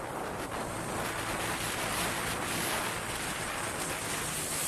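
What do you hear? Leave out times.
Motorcycle engine running while riding along a road, with wind rushing over the microphone; the engine note shifts up and down a few times.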